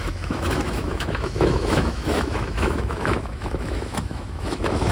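Rustling and handling of a fabric car cover being pulled back, with irregular shuffling footsteps and a few soft knocks.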